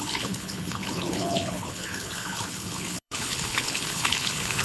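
Cut potato and eggplant pieces sizzling as they fry in hot mustard oil in an iron kadai: a steady hiss with many small spitting crackles, broken by a brief dropout a little after three seconds.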